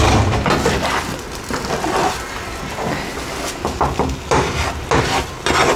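Scrambled eggs sizzling in a frying pan while a utensil stirs and scrapes them, with a few sharp scrapes or knocks against the pan in the second half. The egg is sticking to the pan.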